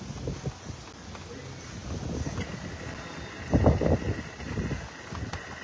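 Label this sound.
wind noise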